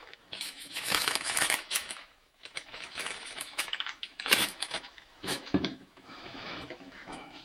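Clear plastic bag crinkling and rustling in gloved hands, with a few sharp small clicks.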